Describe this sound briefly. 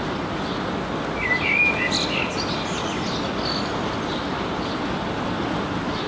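Male common blackbird singing.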